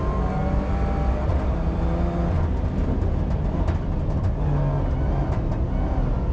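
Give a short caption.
Rally car engine heard from inside the cabin, revving hard with the pitch climbing and dropping again and again through gear changes.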